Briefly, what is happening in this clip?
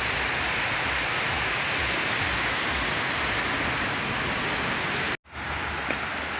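Shallow stream of muddy water rushing over and around rocks.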